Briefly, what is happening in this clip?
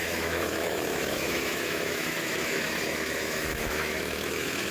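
Motorcycle engines racing around the wooden wall of a well-of-death pit, loud and continuous, the pitch rising and falling over and over as the bikes circle.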